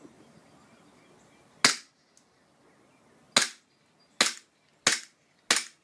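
KWA ATP gas blowback airsoft pistol being test-fired in single shots, each a sharp crack. The first shot comes about two seconds in, then five more follow roughly every half to three-quarters of a second.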